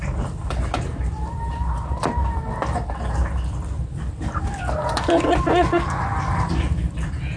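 Young naked-neck chickens clucking as they feed: a quick run of about four short clucks a little past the middle, with a faint thin peep earlier on and a few light clicks.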